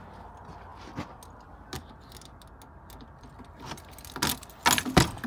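Keys jingling and scattered light clicks, then a louder run of clacks and knocks from about three and a half seconds in as the driver's door handle of a Kenworth T800 truck cab is worked and the door is pulled open.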